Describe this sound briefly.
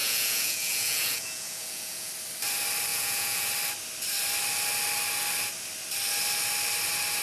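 Belt grinder hogging steel off a Damascus-clad san mai billet pressed against a worn belt on the contact wheel.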